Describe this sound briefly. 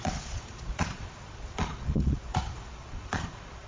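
Hatchet chopping into a standing tree trunk.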